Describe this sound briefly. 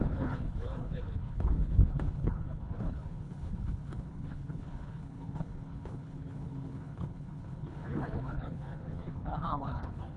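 People's voices, too unclear to make out, over a constant low rumble.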